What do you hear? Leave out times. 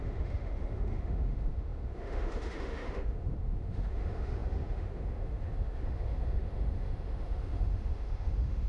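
Train led by ALCO RS11 and RS32 diesel locomotives running by.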